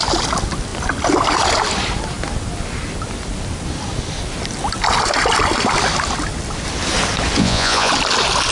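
Water splashing and sloshing against a small boat, in three surges a few seconds apart.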